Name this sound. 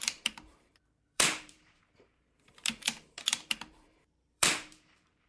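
rifle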